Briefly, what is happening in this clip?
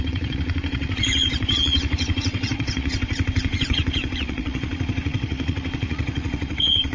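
An engine running steadily nearby, giving an even low drone throughout.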